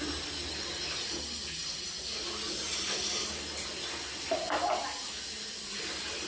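Water running steadily from a tap into a sink, with a couple of short knocks about four and a half seconds in.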